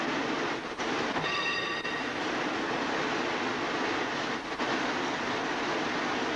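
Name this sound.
winding machine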